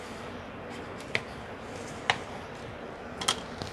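A few sharp light clicks and taps, about one a second, as plastic mixing cups of resin are handled and set down on a plastic cutting board, over a faint steady hum.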